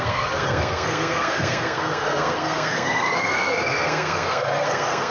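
Several electric off-road RC buggies racing together. Their motors whine and rise and fall in pitch with the throttle, overlapping one another over a steady hiss.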